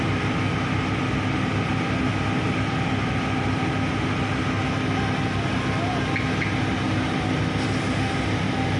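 Steady mechanical rumble with a constant hum, like an engine running without letting up.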